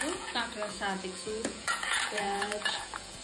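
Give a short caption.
A metal spoon stirring chopped cucumber and onion in a stainless steel bowl, with repeated clinks and scrapes of spoon against steel.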